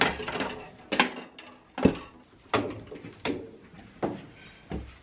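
A clothes steam cupboard's door opening, then a string of sharp clicks and knocks, about one a second, as the garments on hangers inside are handled.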